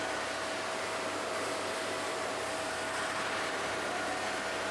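Peak SX07 surface-mounted scissor lift being lowered from its control box: a steady hiss, with a thin steady tone running through it.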